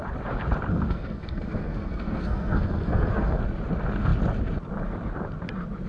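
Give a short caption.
Wind rushing over the microphone and mountain-bike tyres rumbling over a dirt singletrack, with frequent knocks and rattles as the bike rolls over bumps, roots and rocks.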